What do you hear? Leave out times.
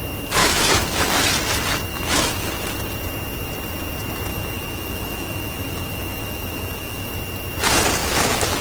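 Plastic bag rustling in short bursts as limestone pieces are handled in it.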